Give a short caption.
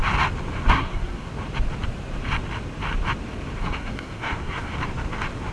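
A hiker breathing hard close to the microphone, in quick, uneven breaths.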